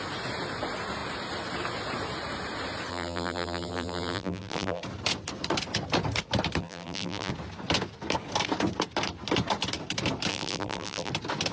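Steady rush of hail and rain falling. About four and a half seconds in it gives way to a dense, irregular clatter of hailstones hitting a moving vehicle.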